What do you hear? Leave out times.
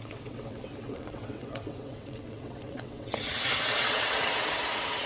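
Garlic and shallots sizzling gently in oil in a stainless steel skillet, with a few faint clicks from the wooden spatula.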